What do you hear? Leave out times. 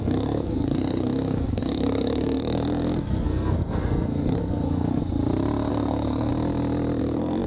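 Polaris Predator 500 sport quad's single-cylinder four-stroke engine being ridden hard on a dirt track.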